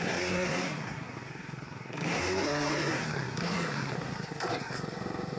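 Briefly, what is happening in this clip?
Motor scooter's small engine running steadily.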